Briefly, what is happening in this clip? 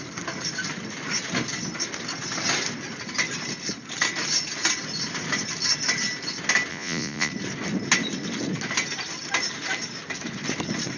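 A two-horse team's hooves clip-clopping on soft dirt as they pull a wagon, with the rattle of harness and wagon.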